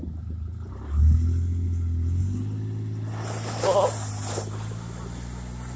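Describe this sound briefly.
Kawasaki Mule Pro FXT side-by-side's three-cylinder engine running steadily as it tows a sled over snow.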